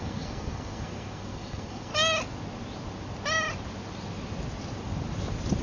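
Stray cat giving short, quiet meows in response to being patted on the lower back: three brief calls, one right at the start and two more a little over a second apart, starting about one and a half seconds in.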